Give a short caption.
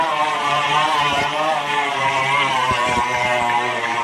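Motorcycle engines running hard as the bikes ride round the vertical wooden wall of a wall-of-death drum, their pitch rising and falling rapidly and repeatedly.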